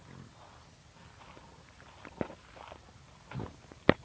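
Wild pigs foraging: faint scattered clicks and snaps, with one short low grunt about three and a half seconds in.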